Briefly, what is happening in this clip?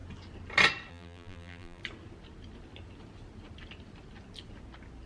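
A wooden spoon and fingers working in a glass baking dish of seafood in thick alfredo sauce.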